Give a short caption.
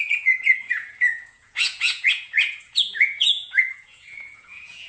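Green leafbird (cucak ijo) singing in phrases of rapid, sweeping whistled notes.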